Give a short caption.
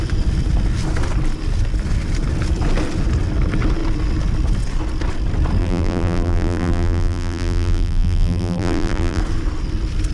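Mountain bike descending a dirt downhill trail: steady wind rumble on the action-camera microphone over tyres rolling on dirt, with frequent knocks and rattles as the bike hits bumps.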